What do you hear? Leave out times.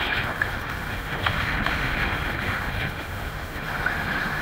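Choppy lake water splashing and slapping against a kayak's hull in repeated surges, with a low wind rumble on the microphone.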